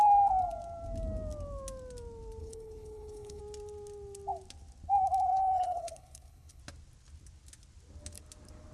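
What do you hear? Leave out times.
Night-ambience animal howls.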